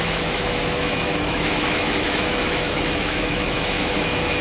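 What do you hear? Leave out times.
Steady machine noise: a constant rushing hiss with a faint, unchanging hum underneath, from a running machine.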